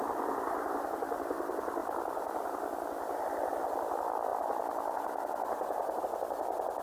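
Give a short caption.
Bell UH-1J helicopter hovering, its two-blade main rotor beating in a fast, even pulse over the turbine's noise.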